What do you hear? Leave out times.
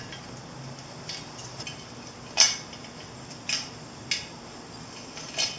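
Scattered light metallic clinks and clicks from handling a motorcycle's steel headlight bucket and working its mounts and wiring loose during removal.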